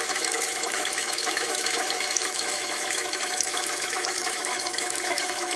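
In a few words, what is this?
falling water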